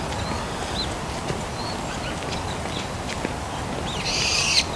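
Wild songbirds in a fruiting persimmon tree giving faint, short high chirps and calls over a steady low hiss, with one brief, louder harsh call about four seconds in.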